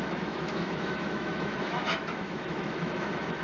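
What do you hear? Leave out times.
A boat's engine running steadily with a low hum, heard on deck as the boat manoeuvres at the dock. Several sharp knocks or clanks are scattered through.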